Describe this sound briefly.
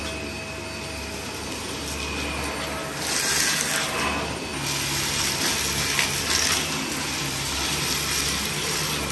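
Dyson Ball Animal upright vacuum cleaner running steadily while sucking up loose dirt from a carpet, with a faint high whine and scattered ticks of debris rattling up through it.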